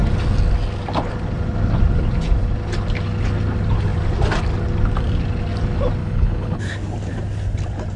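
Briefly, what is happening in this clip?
Boat engine idling with a steady low hum, over scattered clicks and knocks from reeling in a hooked sea bass and handling the landing net.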